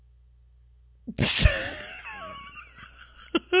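A man bursting out laughing about a second in, a sudden wheezy, breathy laugh that trails off over the next two seconds.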